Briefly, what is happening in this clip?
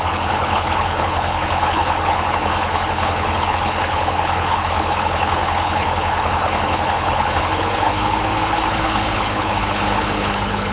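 Robin HR200 light aircraft's piston engine and propeller idling steadily, heard from inside the cockpit.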